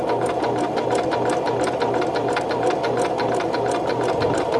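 Electric sewing machine stitching the tight zigzag side of a four-step buttonhole, the needle clattering in a fast, even rhythm over a steady motor hum.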